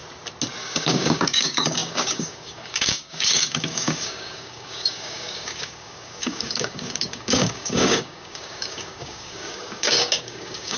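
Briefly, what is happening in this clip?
Irregular metal clinks and knocks of a steel flywheel removal tool and hand tools being fitted to, and handled against, the flywheel and crankshaft end of a Briggs & Stratton 2hp engine during teardown.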